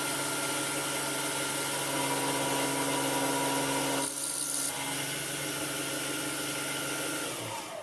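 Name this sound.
milling spindle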